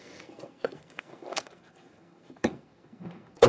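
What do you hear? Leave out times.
Drill press motor running with a steady low hum while a Forstner bit bores into a wooden board.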